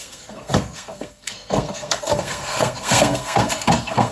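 Air fryer basket being handled, with irregular knocks and scraping that start about a second in and grow busier.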